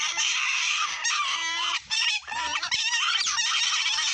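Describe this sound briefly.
Otters squealing shrilly and without a break, several high, wavering calls overlapping, while they reach through cage bars for food held out to them: begging calls.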